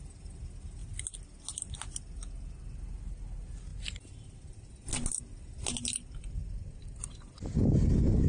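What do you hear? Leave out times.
Sharp cracks and crunches of plastic breaking under a car tyre rolling over it on asphalt.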